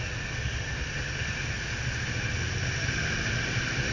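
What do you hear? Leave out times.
Yamaha Fazer 250's single-cylinder engine idling steadily with a low, even throb while the motorcycle stands still.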